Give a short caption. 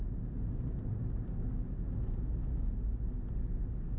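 Steady low rumble of a car driving at road speed, road and engine noise heard from inside the cabin.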